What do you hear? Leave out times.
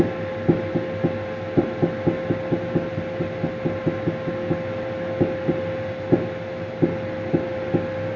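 A steady electrical hum with one constant tone.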